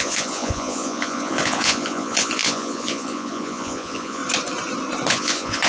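Plastic CD jewel cases clicking and clacking as they are handled and moved against each other: a scattered series of sharp clicks, the loudest about one and a half seconds in, over a faint steady hum.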